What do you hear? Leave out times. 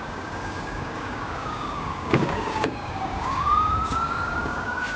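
A wailing siren rising and falling slowly in pitch.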